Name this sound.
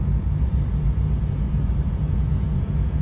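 refrigerant hiss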